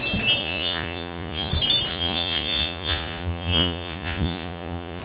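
Tinkling chime of a baby toy rattle jingling in several short runs as a French Bulldog puppy bites and tugs at it, with soft knocks and rustles of puppies playing on a blanket.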